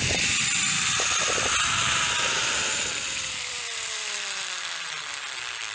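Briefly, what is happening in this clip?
Zipline trolley pulleys running along the steel cable: a whirring whine with a high hiss that falls steadily in pitch and fades as the rider slows.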